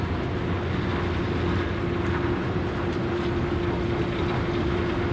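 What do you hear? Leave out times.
Steady drone of running machinery: a constant hum tone over a broad, even rumble that does not change.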